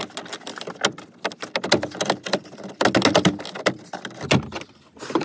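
Interior door panel of a 1998 Chevy truck being handled and fitted back onto the door: irregular clicks, knocks and rattles of plastic and small metal parts, in quick clusters.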